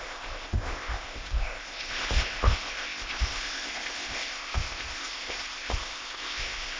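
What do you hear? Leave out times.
Smoked duck, noodles and vegetables sizzling in a hot frying pan as they are tossed with chopsticks.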